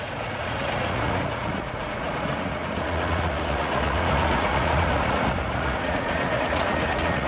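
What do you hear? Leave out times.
Heavy truck's engine idling steadily.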